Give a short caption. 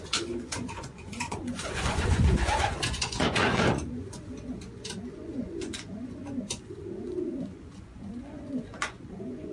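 Racing pigeon hens cooing over and over in a small wooden loft. Three loud rustling bursts break in.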